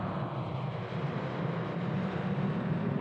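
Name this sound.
jet aircraft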